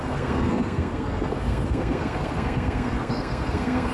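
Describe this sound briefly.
Diesel engines of a Komatsu PC200 excavator and a Cat wheel loader running under load, with wind buffeting the microphone.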